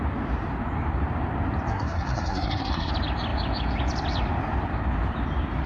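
A steady low outdoor rumble and hiss, with a songbird singing a fast trill of high notes from about one and a half seconds in for nearly three seconds, ending in a few falling notes.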